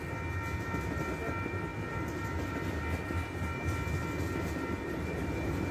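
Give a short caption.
A Norfolk Southern freight train's tank cars and covered hopper cars rolling past close by: a steady rumble and clatter of wheels on the rails, with a steady high-pitched ringing held over it.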